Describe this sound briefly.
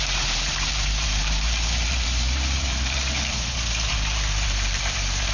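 Loaded dump truck backing up.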